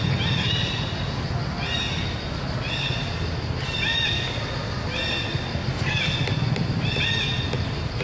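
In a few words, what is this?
bird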